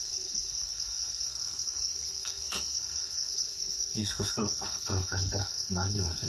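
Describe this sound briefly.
Steady, high-pitched chorus of insects, with a few sharp clicks scattered through it.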